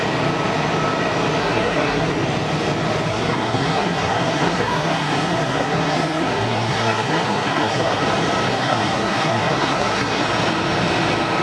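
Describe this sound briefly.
Cessna Citation Latitude's twin turbofan engines running at low power with a steady high whine over a broad rush of jet noise.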